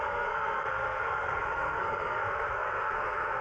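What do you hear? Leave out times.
Recorded Class 60 diesel engine sound from a Howes DCC sound decoder in a Hornby Class 60 model locomotive, played through its bass reflex speaker as the model runs. It holds one steady, unchanging drone with no clear rise or fall in pitch.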